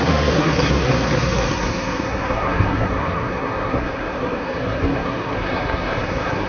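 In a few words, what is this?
car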